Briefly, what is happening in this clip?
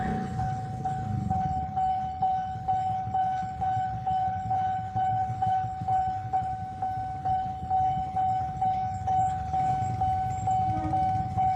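Railroad crossing warning bell ringing on one steady pitch in evenly repeated strokes, with a low engine rumble underneath.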